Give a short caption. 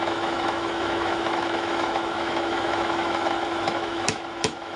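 Ball-peen hammer striking a red-hot wrought-iron bar on an anvil, bending it to shape.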